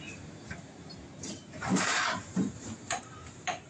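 A door being opened: a short rustling rush about halfway through, then a couple of sharp clicks near the end.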